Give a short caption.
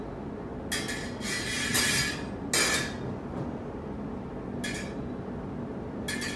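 Steel smallsword blades in engagement, clicking and scraping against each other: a string of light metallic clinks.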